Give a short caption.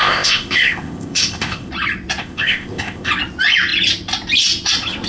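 Pet cockatiel and budgerigars chirping and squawking, short high calls coming in quick runs with only a few brief pauses.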